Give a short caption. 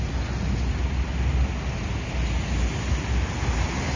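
Low, steady engine rumble of a Mercedes-Benz OC 500 RF 2542 coach pulling in slowly, with road traffic noise around it.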